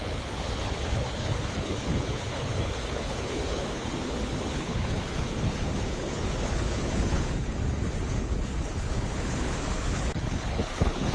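Gulf of Mexico surf breaking on the beach, a steady wash of waves, with wind buffeting the microphone in low rumbles.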